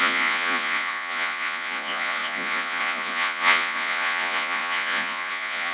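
Wrapping paper and gift packaging rustling and crinkling as children unwrap presents, a continuous crackly rustle with one sharper crinkle about three and a half seconds in.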